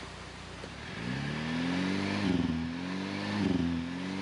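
Jeep Wrangler Rubicon's engine running steadily, then revving up about a second in and held at high revs with two brief dips before easing off near the end. The 4x4 is stuck in soft beach sand and is trying to pull free.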